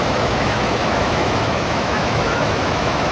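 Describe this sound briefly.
Tegenungan Waterfall pouring into its plunge pool, heard close up: a loud, steady, even rush of falling water.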